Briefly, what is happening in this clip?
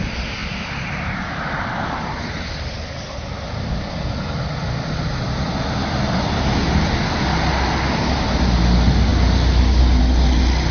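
Road traffic passing on a wet multi-lane street: tyres hissing on the wet pavement.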